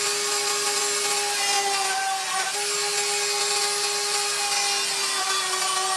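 Flex-shaft rotary tool spinning a 1/8-inch Kutzall Extreme round burr, carving into a small piece of pine: a steady high motor whine whose pitch sags briefly twice, about two and a half and five and a half seconds in.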